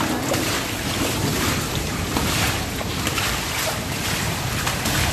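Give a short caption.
Steady rush of heavy rain with wind on the microphone, and irregular splashes as standing rainwater is scooped up with a container and flung off a flooded concrete roof.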